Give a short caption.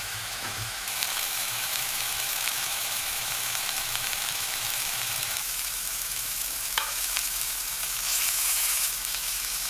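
Seasoned pork fillet pieces sizzling in hot olive oil in a frying pan. The sizzle grows louder in steps as more pieces are laid in, with a few sharp clicks along the way.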